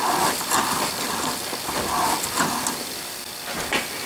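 High-speed steel threading die in a hand-turned die stock cutting a thread on a rod, with short scraping, creaking strokes as the handles are worked round and a few clicks. A sharp click comes near the end.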